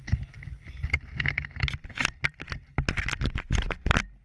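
Irregular knocks, scuffs and rubbing from a moving body-worn GoPro: footsteps on a concrete floor and gear and the camera mount jostling. The sound stops for a moment near the end.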